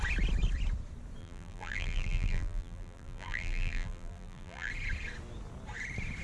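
A bird crying repeatedly, five calls about a second and a half apart, each sweeping up sharply and then holding high, over a low rumble.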